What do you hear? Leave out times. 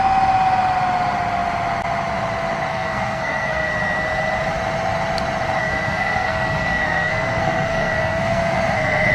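Electric food processor running continuously, its blade mixing a bowl of flour mixture.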